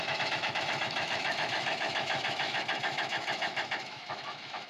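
Ashok Leyland tipper lorry's diesel engine running with a rapid, even chugging, growing fainter over the last second or so.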